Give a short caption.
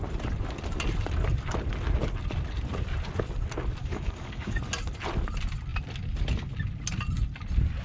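Wind buffeting the microphone on a small sailboat, with scattered clicks and knocks of lines and rigging being handled.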